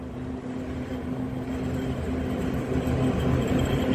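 PKP Cargo ET22 electric locomotive hauling a freight train, approaching with a steady low hum that grows louder as it nears.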